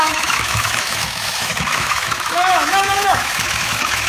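Two Kamigami robots' small motors buzzing and their plastic legs clattering on a plywood tabletop as they shove against each other, with short voiced exclamations right at the start and again near the end.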